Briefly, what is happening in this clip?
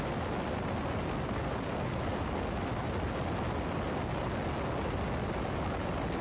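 1940 Waco UPF-7 open-cockpit biplane in steady cruising flight: its seven-cylinder Continental radial engine and propeller running at a constant pitch under a heavy, even rush of wind over the cockpit and microphone.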